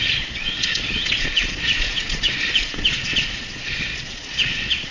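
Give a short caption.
Mountain bike riding down a dirt singletrack: rough rumble of the ride.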